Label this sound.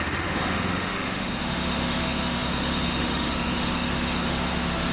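sawmill engine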